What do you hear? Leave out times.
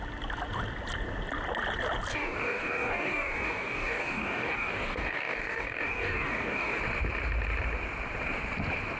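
Kayak paddling on open water: water lapping and splashing at the hull and paddles, with scattered small clicks and drips.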